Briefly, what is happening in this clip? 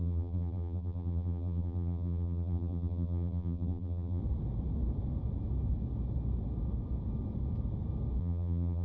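Steady cabin noise aboard an Embraer E175 jet airliner on approach to land: a low, even rumble of airflow and turbofan engines, with faint steady whining tones above it.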